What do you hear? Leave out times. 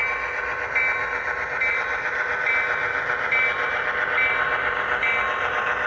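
Diesel locomotive sound from HO scale locomotive RLIX 437.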